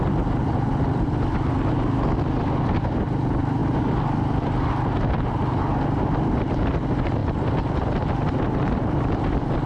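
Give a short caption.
Royal Enfield Meteor 350's single-cylinder engine running at a steady road cruise, with wind noise on the microphone.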